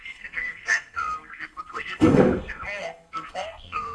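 People talking, with one loud, short thump a little over two seconds in.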